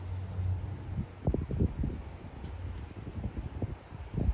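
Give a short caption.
Wind buffeting the microphone in uneven gusts.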